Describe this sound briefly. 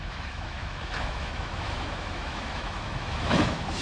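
2022 Chevrolet Silverado ZR2 pickup's 6.2-litre V8 running as the truck drives into a muddy creek, with wind on the microphone.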